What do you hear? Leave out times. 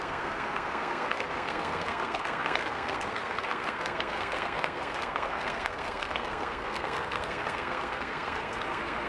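Heavy rain falling.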